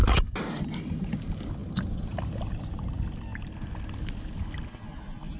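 A loud rush of wind and handling on an action camera's microphone lasting about half a second, then a steady low wind rumble with a few faint small water sounds as a bass is held in the water for release.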